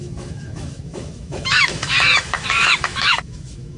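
A monkey giving a quick series of high-pitched, wavering calls that start about one and a half seconds in and last just under two seconds.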